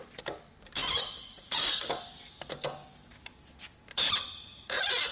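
Locking pins on a Tiger Bretby cable handler being turned one after another with a socket tool, locking each segment's top and bottom together. A sharp squeak comes with each turn, four in all, with small clicks of the tool on the pins between them.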